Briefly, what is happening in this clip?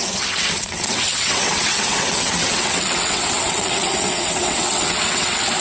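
Hose spray jetting water onto a dirt-caked pool filter element and the concrete under it.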